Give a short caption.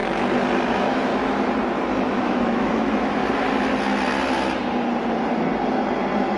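Several Japanese auto race motorcycles with 600cc twin-cylinder engines running at speed on the oval track, a loud continuous engine sound that doesn't let up.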